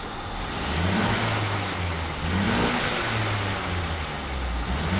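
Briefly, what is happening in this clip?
Mercedes-Benz W205 C300's 2.0-litre turbocharged four-cylinder engine through the factory stock exhaust, revved in short blips while stationary. It rises and drops back to a steady idle between blips.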